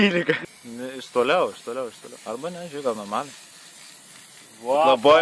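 Aerosol spray can hissing as it sprays a car's tail light, for about four seconds, with voices over it.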